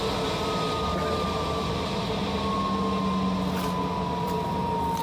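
Homemade gas turbine built on a Holset WH2D turbocharger spooling down: a thin whine falling slowly and steadily in pitch as the rotor coasts to a stop.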